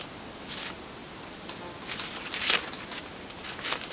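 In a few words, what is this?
handling noise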